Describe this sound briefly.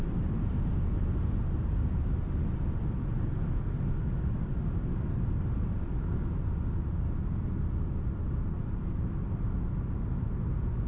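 Steady low rumble of a 2024 Mercedes-Benz C220d on the move, heard from inside the cabin: tyre, wind and engine noise from its four-cylinder diesel.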